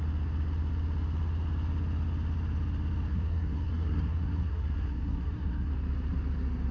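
Motorcycle engine running steadily while riding, a low, even engine note with road and wind noise over it.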